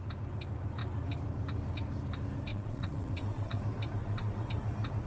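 A semi-truck's indicator flasher ticking evenly, about three ticks a second, over the steady low hum of the idling diesel engine.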